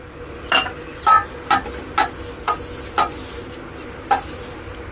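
A hand knocking against a stainless steel mixing bowl while mixing flour and water into dough: about seven sharp, ringing clicks, most about half a second apart.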